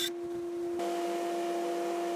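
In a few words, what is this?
bandsaw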